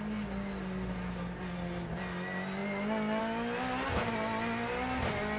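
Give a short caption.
Turbocharged BMW S14B20 2.0-litre four-cylinder in a time-attack race car under hard acceleration.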